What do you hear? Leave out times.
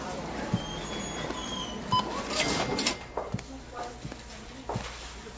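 A sampled spoken voice with room clatter, laid over the opening of a lo-fi hip hop track.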